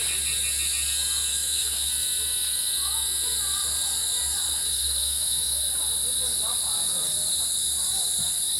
In the woods, Bird sounds, Cicada sounds
Zoom H2n MS+XY
18 May 2016, 05:47